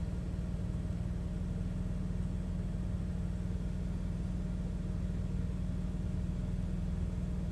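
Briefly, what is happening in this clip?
Jeep Wrangler engine running steadily while the Jeep drives on an off-road trail.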